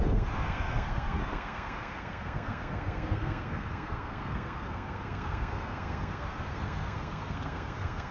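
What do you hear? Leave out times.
Ride noise from a Teverun Fighter 11 electric scooter under way: a steady rush of tyre and road noise.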